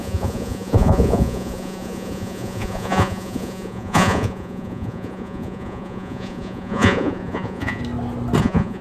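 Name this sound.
pots and utensils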